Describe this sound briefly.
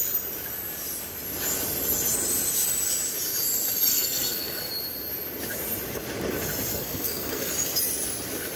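Freight train cars rolling past at close range: a steady rumble and clatter of wheels on rail.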